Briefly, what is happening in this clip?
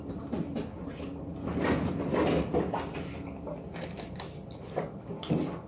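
A few knocks and bumps of handling.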